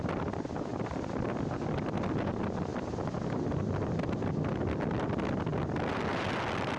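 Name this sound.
wind and bow wave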